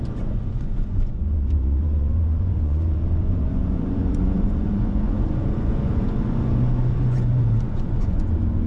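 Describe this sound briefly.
2010 Ford Ranger's 2.3-litre four-cylinder engine pulling away and accelerating, heard from inside the cab. Its pitch climbs and drops back several times as the five-speed manual is shifted up through the gears, over a steady low rumble of road noise.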